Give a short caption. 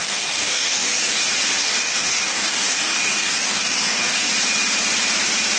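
Steady machinery noise of a shellfish processing line: conveyors and a vibratory feeder motor running, with a strong high hiss and a thin steady whine.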